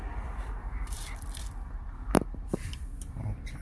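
Low, steady rumble of a car cabin on the move, with a couple of sharp clicks a little past the middle.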